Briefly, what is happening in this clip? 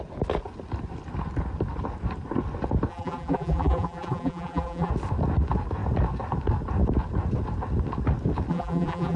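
A horse's hooves striking a rocky dirt trail as it climbs, giving irregular clops and sharp clicks, a few of them much louder than the rest.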